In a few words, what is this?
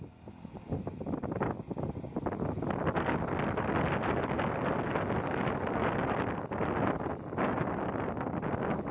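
wind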